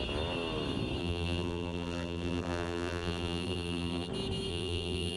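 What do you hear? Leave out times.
Motorcycle engines on a group ride, revs rising and falling as the bikes ride along, with wind noise on the microphone.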